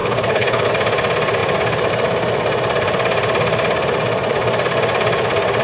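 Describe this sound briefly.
Steady machine running noise with a constant hum, unchanging in level throughout.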